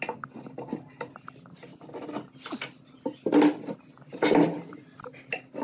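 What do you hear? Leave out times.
Scattered clicks, taps and knocks of a steel ruler, square and pencil handled against pine boards on a wooden workbench.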